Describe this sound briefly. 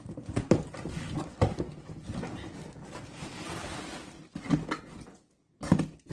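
Cardboard shipping box being handled and opened: rustling, scraping and knocking of the cardboard and its flaps, in irregular bursts with short pauses between.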